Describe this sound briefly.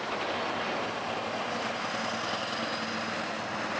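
Scania R500's V8 diesel through a straight-piped exhaust, a loud, steady note as the truck drives past.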